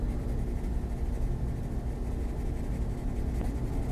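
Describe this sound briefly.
Faber-Castell Polychromos colored pencil shading on coloring-book paper: faint, steady scratching of short pencil strokes.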